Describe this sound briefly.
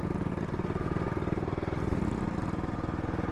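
A small motorbike engine runs throughout, its note rising and falling with the throttle as it is ridden. A few short sharp knocks are heard along the way.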